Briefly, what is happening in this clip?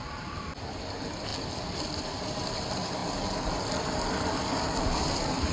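Electric motors and geared drivetrains of 1/10-scale RC crawlers whining as they crawl over rocks and dry leaves, with tyre and suspension noise.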